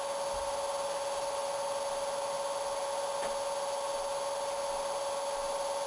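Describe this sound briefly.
A steady electrical hum made of several held tones, the strongest a mid-pitched one, unchanging throughout, with a few faint ticks.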